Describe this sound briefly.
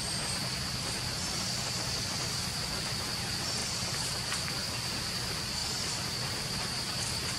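Steady high-pitched insect chorus droning without a break, with a few faint ticks scattered through it.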